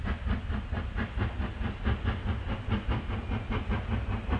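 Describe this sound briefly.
Steam locomotive working a freight train past close by.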